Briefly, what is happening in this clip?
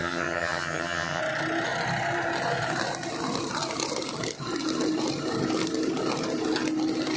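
Tractor engine running steadily while pulling a seed drill through the field, with the drill's metal frame and seed box rattling.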